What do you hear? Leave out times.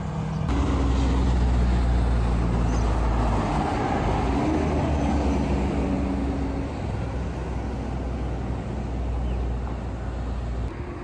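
Heavy trucks passing on a highway.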